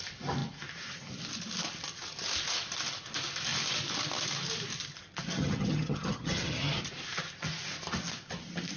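Thin clear plastic film crinkling and crackling as it is laid back over the sticky adhesive of a diamond painting canvas and smoothed down, with rustling of the canvas being handled.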